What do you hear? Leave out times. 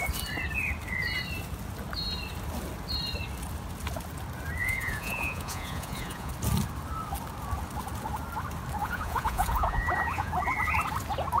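Guinea pigs nibbling grass and shuffling through dry leaves and bark mulch.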